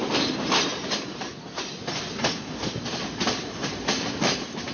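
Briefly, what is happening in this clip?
Class S14 diesel multiple unit passenger train running, its wheels clattering over rail joints and pointwork in quick irregular clicks, with some wheel squeal on the curve.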